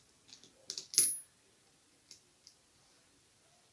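A few small clicks and taps of metal fishing-reel parts being handled and fitted onto the reel body. The loudest comes about a second in, with a brief high ring, and two fainter ticks follow.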